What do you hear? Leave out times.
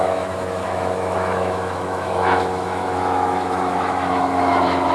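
Single-engine piston propeller planes. A low-wing light plane's engine drone fades as it climbs away.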